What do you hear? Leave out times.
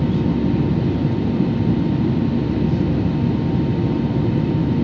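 Steady cabin noise of an Airbus A320-family airliner in its climb: jet engines running and air rushing past the fuselage, heard from a seat over the wing, with a steady hum through it.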